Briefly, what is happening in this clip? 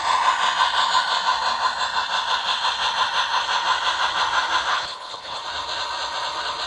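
HO scale MTH Duluth, Missabe & Iron Range Yellowstone steam locomotive model running light: a fast, steady chuffing from its onboard sound system with the rattle of its wheels on the track.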